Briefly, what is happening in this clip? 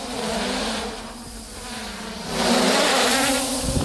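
Traxxas Aton quadcopter's electric motors and propellers buzzing in flight in sport mode, the pitch dipping and rising again and again.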